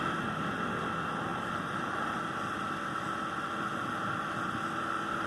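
Steady rush of wind over the microphone of a moving motor scooter, with the scooter's engine running at cruising speed underneath.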